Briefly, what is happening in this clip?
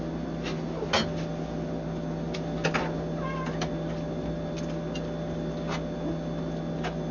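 A utensil knocking and scraping in a nonstick frying pan while a thick pasta mixture is stirred.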